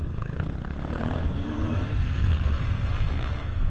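1996 Kawasaki KX250's single-cylinder two-stroke engine revving, its pitch climbing again and again as the throttle is worked, with wind rumble on the helmet-mounted microphone.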